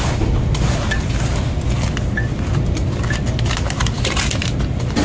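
Steady low background hum with faint rustling and clicks, the rustling growing busier near the end, and a few short faint high beeps spaced about a second apart.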